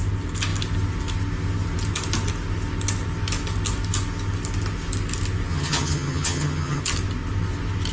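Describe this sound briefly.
Chilled dough being crumbled by hand and dropped in pieces onto a baking tray lined with baking paper: irregular light ticks and paper crinkles, over a steady low hum.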